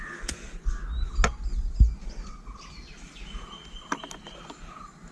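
Outdoor ambience with scattered bird chirps over a low rumble, broken by several sharp clicks and knocks as climbing gear is handled.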